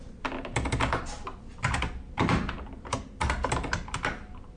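Typing on a computer keyboard: quick runs of keystrokes in irregular bursts, with short pauses between them.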